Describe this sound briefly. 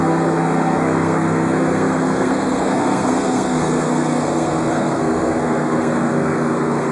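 Airboat engine and propeller running loud, the pitch slowly falling for most of the time.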